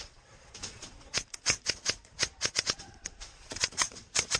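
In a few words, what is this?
airsoft gun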